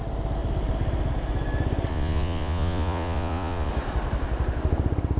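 Motorcycle engine running at low revs under way, with a steady pulsing exhaust beat that grows more distinct near the end.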